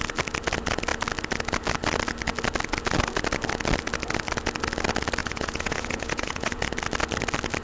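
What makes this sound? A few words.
static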